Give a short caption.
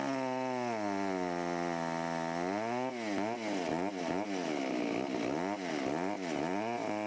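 Wright chainsaw cutting through a large log under heavy load. The engine's pitch sags and recovers in slow waves as the bar bites.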